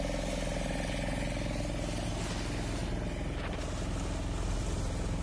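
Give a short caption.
Engine of a small fishing boat running steadily at one pitch as the boat moves along, with water rushing along the hull.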